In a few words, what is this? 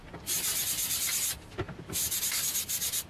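spray can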